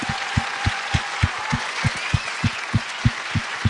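Theatre audience and panel applauding steadily, with one nearby person's claps standing out at about three to four a second.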